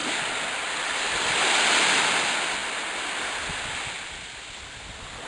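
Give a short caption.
Small sea waves breaking and washing up a coarse-sand beach.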